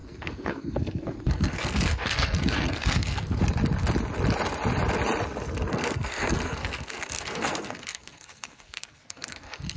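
Wind buffeting the microphone in uneven gusts, with a plastic instant-ramen packet crinkling as it is handled. The rustling is strongest in the middle of the stretch and again briefly near the end.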